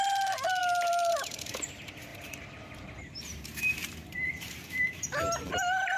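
A rooster crowing twice: one long crow held with a step in pitch ends about a second in, and another starts near the end. Between the crows, leaves and twigs rustle as hands search through undergrowth, with a few short bird chirps.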